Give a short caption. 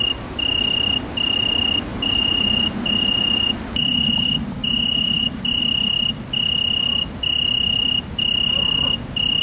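A cricket singing: a clear, pure high-pitched trill broken into short, evenly spaced pulses with brief gaps, repeating steadily.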